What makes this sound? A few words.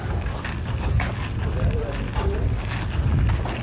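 footsteps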